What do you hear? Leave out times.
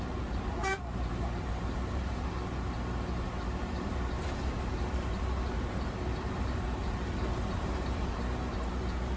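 Steady engine and road drone of an intercity coach, heard from inside the cabin as it drives along.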